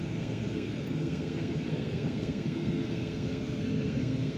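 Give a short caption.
Cabin noise of an Embraer E195-E2 taxiing: the steady hum of its Pratt & Whitney PW1900G geared turbofan engines at low thrust, heard from inside the cabin.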